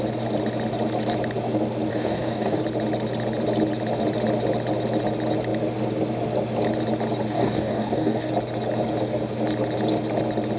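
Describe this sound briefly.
Aquarium filter running: a steady rush of pouring, splashing water over a constant low hum.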